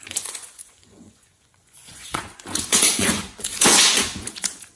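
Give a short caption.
Hands squeezing, kneading and pressing a large mass of thick slime mixed with clay, makeup and glitter.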